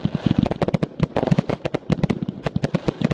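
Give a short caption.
Aerial fireworks bursting overhead.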